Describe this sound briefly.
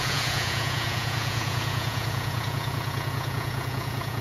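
Scania R500 truck's six-cylinder diesel engine idling steadily, a low even hum with a fine regular pulse.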